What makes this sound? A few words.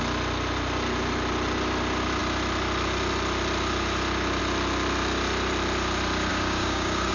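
engine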